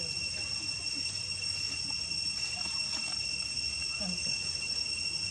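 Steady, high-pitched drone of insects, held at an even pitch.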